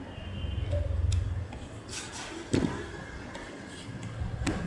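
Two sharp taps over faint room noise and a low hum: a quick double tap about three seconds in, and a single tap near the end.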